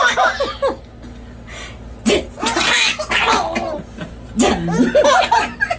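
People laughing in three bursts, with breathy, gasping laughs between voiced ones.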